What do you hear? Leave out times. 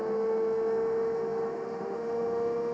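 Whirlpool FL 5065 front-loading washing machine running its spin cycle, the motor and turning drum making a steady, hum-like whine.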